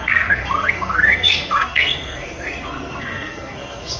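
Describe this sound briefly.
White-rumped shama singing.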